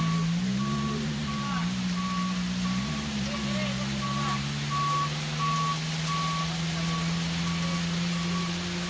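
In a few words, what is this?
reversing alarm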